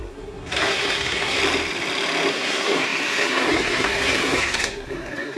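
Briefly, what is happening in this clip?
JIB DP15VL benchtop drill press running, with a 35 mm Forstner bit boring into a spruce block: the motor's steady hum.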